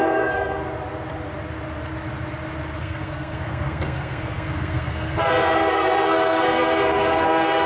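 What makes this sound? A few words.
train horn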